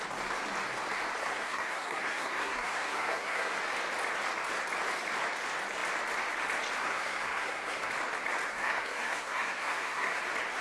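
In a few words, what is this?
applause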